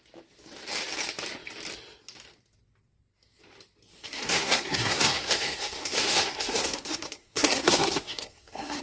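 Tissue paper crinkling and rustling as it is folded over a shoe inside a cardboard shoebox, in two spells: a short one about half a second in and a longer, louder one from about halfway.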